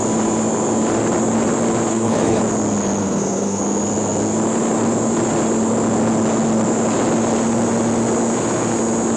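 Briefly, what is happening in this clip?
GWS Slow Stick RC plane's electric motor and propeller, recorded by a camera on the airframe.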